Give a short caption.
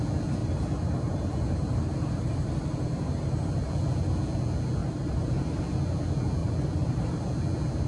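Steady low rumbling background noise that never changes, with no distinct events.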